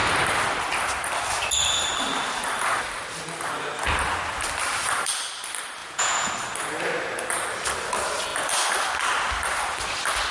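Table tennis rally: the ball clicking off the bats and the table in an irregular run of sharp hits, some with a brief high ring, the loudest a sharp hit right at the start.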